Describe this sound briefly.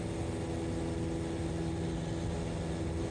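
A single-engine Cessna's piston engine and propeller at takeoff power, a loud steady drone heard inside the cabin during the takeoff roll and climb-out.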